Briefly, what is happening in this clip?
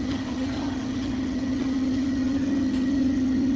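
Railway locomotive running with a steady hum.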